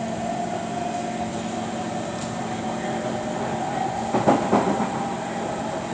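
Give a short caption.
Kawasaki C151 MRT train heard from inside the carriage: the traction motor whine climbs steadily in pitch as the train gathers speed.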